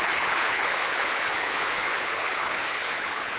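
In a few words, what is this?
applause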